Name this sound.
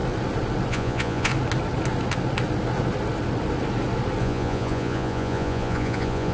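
hobby knife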